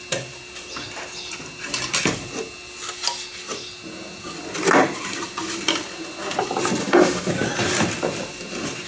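Clunks, clicks and scraping of a fuel pump hanger flange being worked back into a fuel tank's opening by hand, with a sharp knock about four and a half seconds in and another a couple of seconds later.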